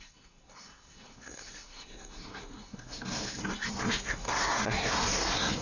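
Several pugs scuffling and making dog noises as they play-fight, faint at first and louder from about three seconds in.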